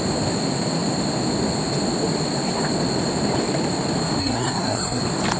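Night insects trilling steadily in two high, unbroken tones over a soft bed of background noise, with one faint tick near the end.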